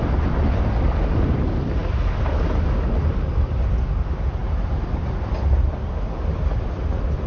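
Safari vehicle driving along a jungle track: a steady engine and tyre rumble with wind buffeting the microphone.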